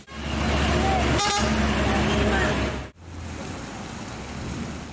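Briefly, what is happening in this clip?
Heavy trucks and road traffic running on a muddy road, heard as three short clips that each cut off abruptly.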